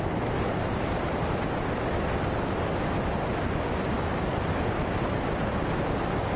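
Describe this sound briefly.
Steady, loud rushing of air over a camera mounted outside a Sonex light aircraft in flight, with no change through the stretch.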